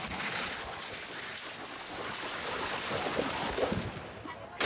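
Firecrackers packed inside a burning Dussehra effigy going off as a dense crackle and hiss, heaviest at first and thinning out, with one sharp loud bang near the end.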